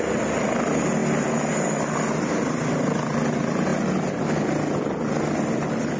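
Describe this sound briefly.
Emergency medical helicopter descending and touching down on a helipad, its rotor and turbine engines running steadily and loud.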